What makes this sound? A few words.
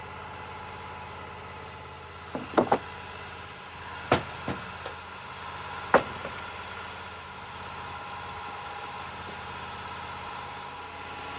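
sawmill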